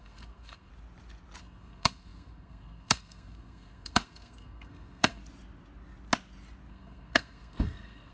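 Hatchet chopping a firewood log: six sharp strikes about a second apart, then a duller knock.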